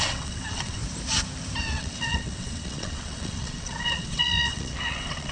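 Birds calling: a pair of short calls about one and a half seconds in and a quick run of calls about three and a half seconds in, over a steady low rumble.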